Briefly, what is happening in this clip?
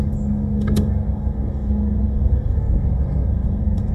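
Water sloshing around a kayak with a low, uneven rumble, while a spinning reel is cranked and a few sharp clicks sound.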